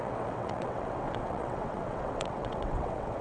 Hures-la-Parade, France - Firs
Into the wind, the firs trunks are cracking up.